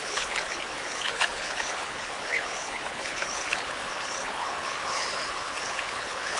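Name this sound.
insects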